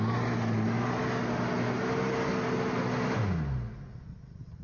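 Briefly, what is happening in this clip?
Daihatsu Feroza 2.8 turbo 4x4's engine working through a muddy track, its revs repeatedly rising and falling.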